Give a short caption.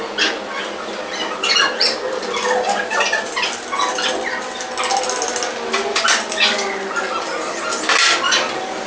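Hand tools and small steel pieces being handled and set down on a steel-topped workbench: a few sharp metal clacks.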